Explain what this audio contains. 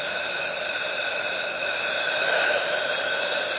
Sound effects > Human sounds and actions
Sucking air with ingressive whistle
Slowly sucking air through the mouth and producing a short ingressive whistle.
air, human, whistle